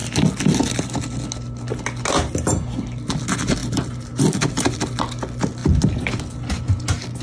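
Scattered light clicks, taps and scrapes of a serving utensil against a glass baking dish of baked cheese-topped potatoes, a few of the taps sharper than the rest.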